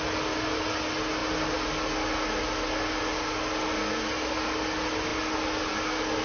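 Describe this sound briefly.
Handheld Prife iTeraCare terahertz health blower running steadily: a hair-dryer-like fan whirr with a steady hum.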